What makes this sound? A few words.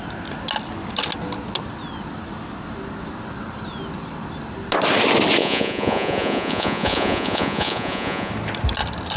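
rifle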